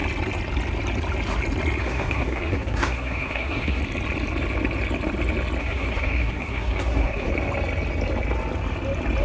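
Water running steadily from a tap through a hose pipe into a plant bed, with a steady high-pitched whine over it and a few faint clicks.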